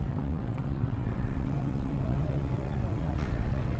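Steady low rumble of outdoor background noise, with faint voices behind it.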